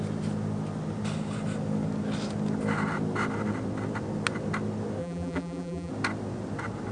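Steady low droning hum made of several low tones held together, from a source that cannot be placed: the strange hum from the sky. A few light clicks and scrapes sound over it in the middle.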